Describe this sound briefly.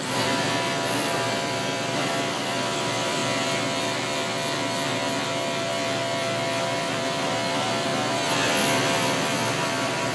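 Electric dog grooming clippers running with a faint, steady hum while shaving a dog's pelt-matted coat, with a few brief swells of hiss as the blade works through the mats.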